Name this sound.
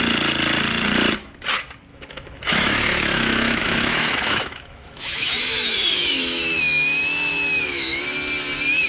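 reciprocating saw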